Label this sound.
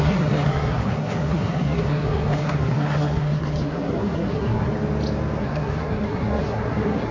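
hum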